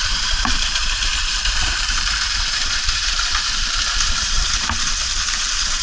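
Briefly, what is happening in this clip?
Water falling and dripping at a partly frozen waterfall under icicles.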